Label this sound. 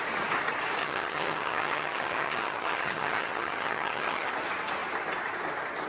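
audience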